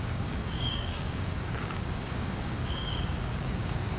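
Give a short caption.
Outdoor ambience: a steady, thin, high insect drone over a low wind rumble, with a few short high chirps scattered through it.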